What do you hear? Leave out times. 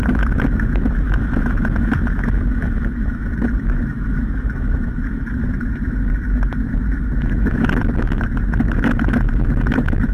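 Steady rolling rumble and rattle of a dog-pulled training rig running over a wet gravel track, with a steady high whine over it and clusters of jolts where it runs over bumps.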